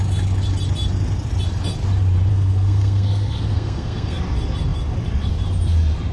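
MSRTC bus's engine running with a low, steady drone heard from inside the cabin, growing louder for a second or so midway as the bus pulls ahead through traffic. Road and traffic noise, with faint short horn toots from surrounding vehicles.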